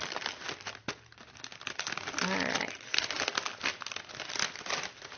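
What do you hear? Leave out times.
Clear cellophane treat bag crinkling in irregular bursts as it is handled around a paper crate settled inside it, with a couple of brief lulls.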